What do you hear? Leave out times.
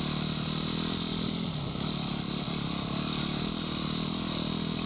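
Honda CRF250X's single-cylinder four-stroke engine running while riding off-road.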